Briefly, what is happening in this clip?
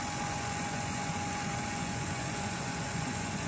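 Sterndrive engine of a 2002 StingRay 240LR boat running steadily underway.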